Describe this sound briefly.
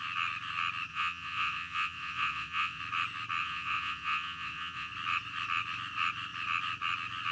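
A dense, steady chorus of many frogs croaking in rapid, overlapping pulses.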